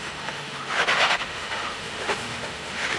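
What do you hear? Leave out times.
Isuzu Amigo SUV's engine running low and steady under load as it crawls up a steep rock slope. A loud rushing hiss with uneven surges lies over the engine and is the loudest part.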